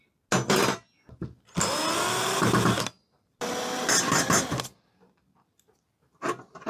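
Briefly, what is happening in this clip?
Cordless drill-driver backing out screws from sheet-metal brackets in about ten short runs.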